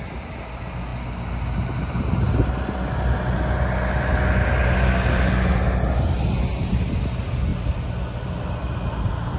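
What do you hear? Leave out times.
Several old diesel tractor engines running as the tractors drive around in a field, the sound swelling and easing as they pass near and move away.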